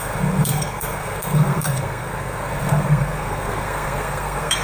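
Metal spoon tapping and scraping against a glass bowl as grated carrot is knocked out into a dish: a few light clinks over soft scraping in the first couple of seconds, then a quieter stretch and a louder clatter of dishes near the end.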